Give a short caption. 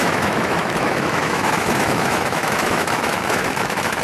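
Yanshui beehive fireworks, with massed bottle rockets and firecrackers going off together in a very loud, unbroken rattling crackle.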